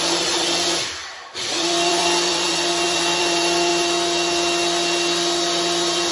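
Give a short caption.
Ninja single-serve blender motor running with a steady hum, chopping toffee chips into a coquito drink.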